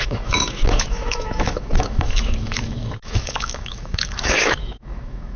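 Close-miked eating of biryani by hand: chewing and crunching mouthfuls with sharp smacks and clicks of biting, the loudest strokes about a half and one and a half seconds in.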